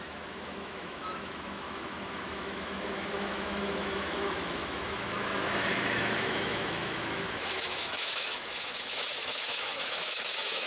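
A motor vehicle engine runs steadily, swelling a little toward the middle. About seven and a half seconds in it gives way to loud, rapid metallic clattering and scraping from a steel truck bumper being moved over stony ground.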